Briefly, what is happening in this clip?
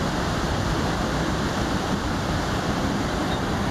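Steady rushing of a fast-flowing river, an even roar of water with no pauses.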